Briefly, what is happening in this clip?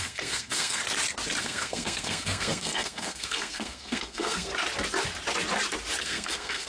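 Green bamboo poles knocking and clattering as they are handled and laid side by side on a hard earthen floor.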